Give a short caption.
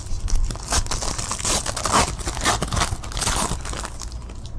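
A foil trading-card pack being torn open and its wrapper crinkled as the cards are slid out.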